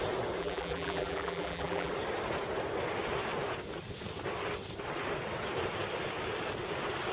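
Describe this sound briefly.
Steady wind noise on a helmet-mounted camera's microphone while windsurfing, mixed with water rushing and splashing past the board.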